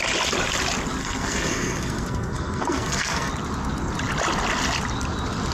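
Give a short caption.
Water lapping and wind around a small boat, with a few light knocks and clicks scattered through it.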